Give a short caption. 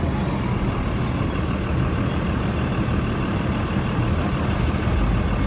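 Steady city street traffic, with a heavy vehicle such as a truck or bus going by.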